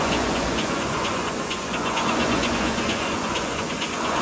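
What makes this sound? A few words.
rowing machine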